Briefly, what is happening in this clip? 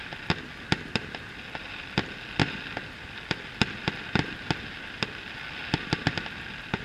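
Distant fireworks.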